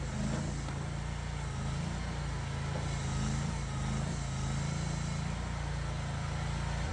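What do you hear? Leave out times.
Tuff Lift mini skid steer's 739 cc, 23.5 hp gas V-twin engine running steadily while the tracked machine is driven, with a few short knocks along the way.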